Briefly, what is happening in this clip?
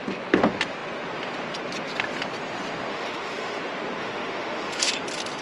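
Coffee beans rattling as they are poured from a metal tin into a stainless steel hand coffee grinder, in several stretches of clatter, with a few sharp clinks and knocks of metal being handled.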